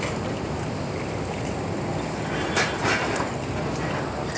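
Water splashing in a small bucket as hands rinse out wet-sanding paper, with a few sharper splashes about midway and again near the end, over a steady low rumble of background noise.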